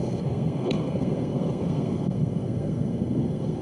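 A golf club striking the ball on a full approach shot from the fairway: one sharp, crisp crack about a second in, over steady open-air background hiss.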